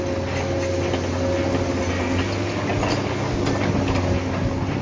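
Remote-control model excavator driving on its tracks: the electric drive motors whine steadily while the tracks clatter with scattered clicks. The whine shifts lower about halfway through.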